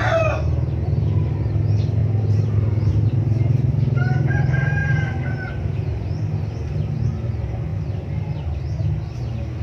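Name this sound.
rooster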